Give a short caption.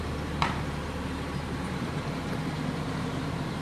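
A vehicle engine runs steadily with a low hum.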